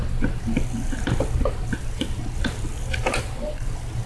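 Small plastic miniature food toppings clicking and tapping as they are picked through, with irregular light clicks, a few a second.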